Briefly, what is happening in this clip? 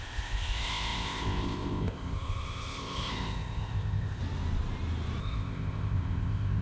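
Eachine QX90 brushed micro quadcopter in flight, its brushed motors and tri-blade props giving a high whine that rises and falls in pitch as the throttle changes.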